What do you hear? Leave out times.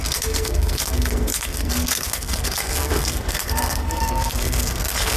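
Clear plastic packaging sleeve and paper mailer crinkling and rustling as they are handled and pulled open, with dense irregular crackles.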